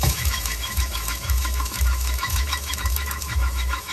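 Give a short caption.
Spatula stirring and scraping egg fried rice around a hot nonstick frying pan, the rice sizzling.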